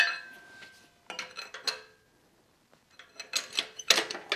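Loose metal clinking and clattering in a few short bursts, some strikes leaving a brief ring, with a pause in the middle.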